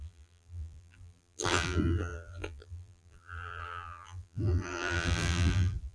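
Soft breathy noise and handling of a comic book close to the microphone, in a few separate bursts, with a quick run of light clicks in the middle.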